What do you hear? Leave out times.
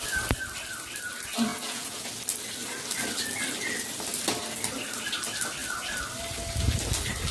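Eggs frying in oil in a nonstick frying pan, with a steady high sizzle.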